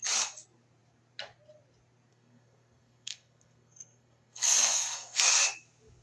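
Cordless drill's keyless chuck being worked by hand to fit and tighten a bit: several short rasping bursts, then two longer, louder ones about five seconds in.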